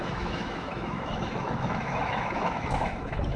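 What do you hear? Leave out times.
Car driving slowly over a snow-covered lane, heard from inside the cabin: a steady mix of engine and tyre noise on snow.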